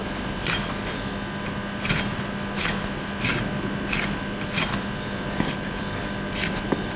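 A cow's hoof being trimmed by hand: about a dozen short, irregular scraping cuts of a trimming tool into the hoof horn.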